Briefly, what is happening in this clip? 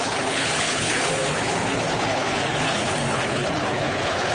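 The V8 engines of several dirt late model race cars running hard around a dirt oval, a loud steady blend of engine noise from the field of cars with no break.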